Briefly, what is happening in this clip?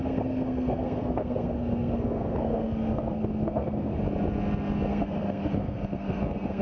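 Honda CBR sport bike's inline-four engine running at road speed under heavy wind rush on the bike-mounted camera.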